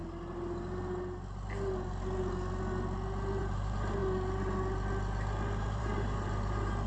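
Farm tractor engine idling steadily, with a mid-pitched whine over it that breaks off twice and stops about five seconds in.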